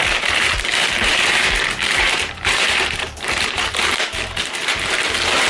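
Clear plastic packaging bag crinkling as hands pull it out and open it, an irregular crackle with one sharper crackle a little past three and a half seconds in.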